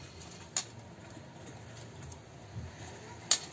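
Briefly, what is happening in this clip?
A few light clicks and taps from hands handling fabric and a wooden slice on a cutting mat, scattered over a faint background.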